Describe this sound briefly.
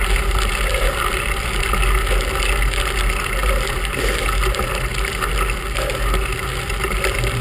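Bicycle rolling along a gravel carriage road: steady tyre noise on the gravel with many small ticks and rattles, over a low rumble of wind on the handlebar-mounted microphone.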